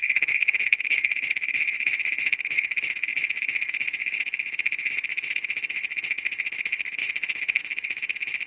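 A Great Plains toad giving its advertisement call: a loud, rapid, unbroken trill that runs on without a pause.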